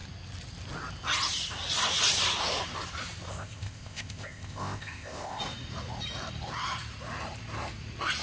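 Pig-tailed macaques making short calls, with a louder rush of noise between about a half and two and a half seconds in, over a low steady hum.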